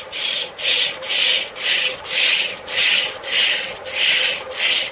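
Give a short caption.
Woodturning gouge cutting a spinning wooden blank on an electric lathe, with a scraping rush of shavings over the lathe's steady hum.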